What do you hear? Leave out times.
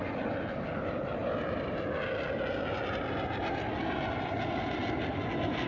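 Jet aircraft passing overhead: a loud, steady engine roar with faint tones drifting slowly in pitch.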